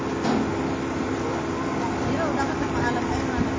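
Indistinct background voices of people talking, over a steady mechanical hum and general noise.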